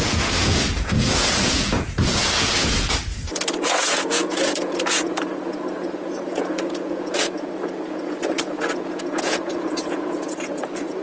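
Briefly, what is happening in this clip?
Laundry being handled.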